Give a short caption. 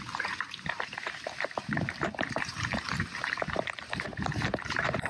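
Gale-force wind of around 30 knots gusting hard across the microphone, with rain and spray splashing and water sloshing around the boat.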